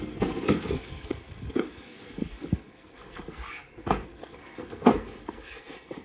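Snow being shoveled off a carport roof: a shovel scraping and chopping into packed snow, with scattered knocks, the loudest about five seconds in.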